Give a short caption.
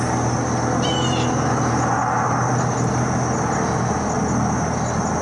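Evening insects droning in one steady high tone.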